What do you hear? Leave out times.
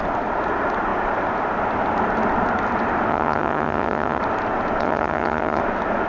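Distant steam locomotives, a pair of LMS Black Five 4-6-0s, working hard.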